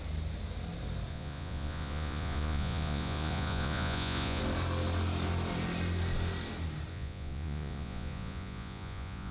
長濱村, Changbin Township - Small village
Small village, Rain, Traffic Sound